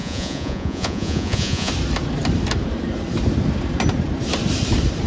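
A string of sharp metallic clicks and knocks from a bouncy-ball vending machine's chrome coin mechanism being handled, irregular and about ten in all, over a steady low background rumble.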